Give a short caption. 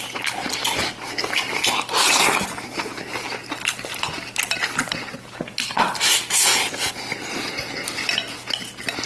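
Eating with chopsticks from a porcelain rice bowl: scattered sharp clicks of the chopsticks against the bowl, mixed with the mouth sounds of eating rice and braised pork, with several louder bursts of eating noise.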